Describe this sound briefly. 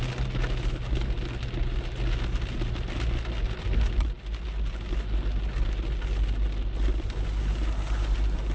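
Heavy rain pelting a moving car, heard from inside through the windscreen, over a low steady hum.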